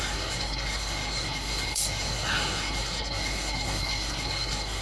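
Steady electrical hum, with one sharp click about two seconds in and a faint tick near the end, as small hard parts or tools are handled.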